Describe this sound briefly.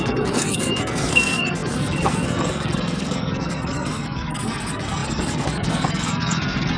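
Busy road traffic.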